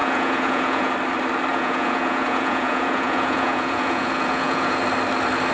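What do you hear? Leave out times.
Milling machine running steadily as its cutter faces the top of a steam-cylinder casting, taking a 2 mm cut.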